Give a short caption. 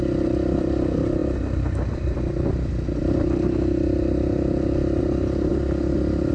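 Dirt bike engine running as the bike rides along a rough dirt track.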